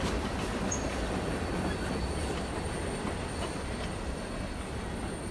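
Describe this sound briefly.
Freight train of log-loaded flatcars, tank cars and a covered hopper rolling past at close range, a steady rumble of steel wheels on rail with scattered clicks.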